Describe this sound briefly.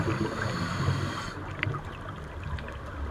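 Scuba breathing through a regulator, heard underwater.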